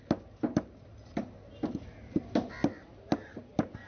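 A heavy curved fish-cutting knife cutting through a leatherjacket fish and knocking on a wooden chopping block in quick, irregular strokes, about two or three a second.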